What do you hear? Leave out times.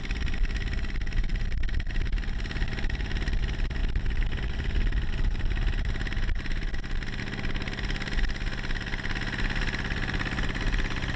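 Single-cylinder diesel engine of a two-wheel walking tractor running steadily under load as it pulls a loaded trailer.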